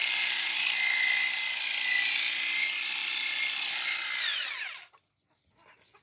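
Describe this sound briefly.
Electric 650 W sheep-shearing clipper running with a steady high whine as it cuts through fleece.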